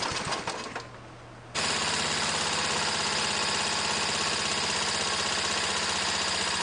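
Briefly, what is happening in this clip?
Toro Recycler lawn mower's single-cylinder engine running steadily with a rapid clatter, lubricated with Head & Shoulders shampoo in place of motor oil and foaming out of the crankcase.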